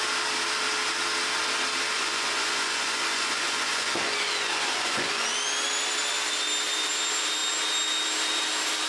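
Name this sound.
table saw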